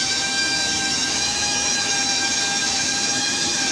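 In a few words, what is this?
machine whine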